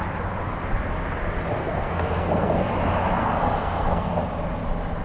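Road traffic on a busy street: a steady rush of passing vehicles over a low engine hum, swelling as one goes by about halfway through.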